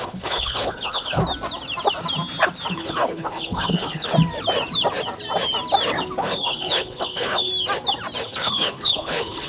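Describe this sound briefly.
A flock of chickens clucking and peeping, many short high calls overlapping continuously, with frequent light ticks mixed in.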